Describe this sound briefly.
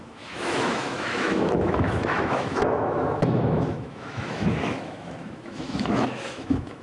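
A clear plastic dough tub is tipped upside down onto a floured wooden worktable, with plastic rubbing and scraping on the wood.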